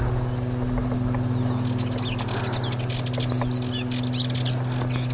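Sardinian warbler singing: a fast jumble of short, high warbling notes that starts about one and a half seconds in and thins out near the end, over a steady low hum.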